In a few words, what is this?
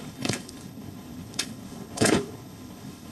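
pruning shears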